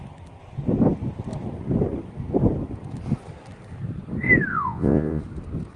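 A run of dull thumps roughly once a second, as of a digging tool working soil at a freshly dug hole. About four seconds in, a single high call falls steeply in pitch.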